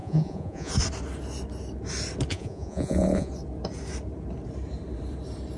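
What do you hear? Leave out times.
Pekingese dog breathing noisily through its short nose.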